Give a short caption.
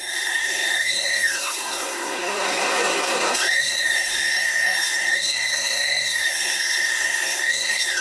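A small power tool's electric motor whines up and winds down.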